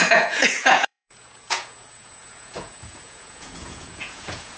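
A young man's voice for about a second, cut off abruptly; then quiet room tone with one sharp click and a few faint knocks.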